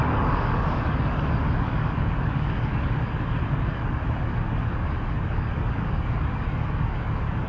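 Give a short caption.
Street traffic: cars passing on the road over a steady low rumble.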